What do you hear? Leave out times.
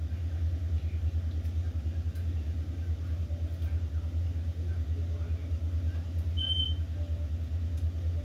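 Steady low hum from the room.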